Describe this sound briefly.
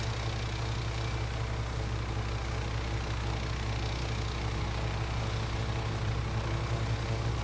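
John Deere 1032 snowblower, repowered with a 16 hp PowerMax engine, running steadily under load while it throws wet, slushy snow from its chute, with a steady rush of snow over the engine note. It grows gradually louder as it comes closer.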